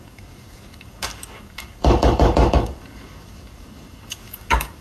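A quick run of about seven knocks against the work table, followed nearly two seconds later by one more thump, with a few faint clicks of paper and glue applicator being handled.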